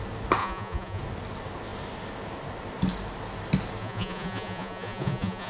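Scattered clicks and key taps of a laptop being operated, over a steady low hum; a sharper, louder tap comes just under half a second in.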